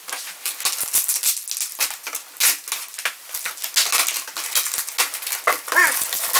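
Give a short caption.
A cardboard shipping box being opened by hand: packing tape slit and torn, flaps pulled apart, with irregular scraping, tearing and crinkling of cardboard and paper.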